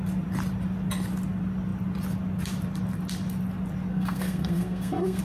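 Raw fish fillets being rolled and pressed in a flour coating by hand: soft squishing and light scattered taps, over a steady low hum.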